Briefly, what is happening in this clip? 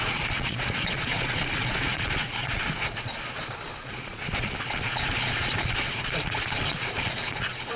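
A conventional fishing reel being cranked steadily against a hooked stingray, with irregular small clicks from the reel. Wind rumbles on the microphone and surf washes on the beach under it.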